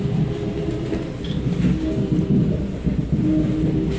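SMRT C751B electric train heard from inside the car as it pulls out of a station and gathers speed: a steady low rumble of wheels on rail with a faint whine from the traction motors.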